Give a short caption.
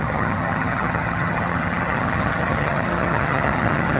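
Bullnose truck's diesel engine running steadily.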